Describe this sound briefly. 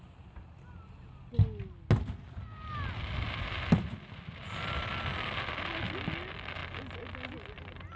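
Aerial fireworks.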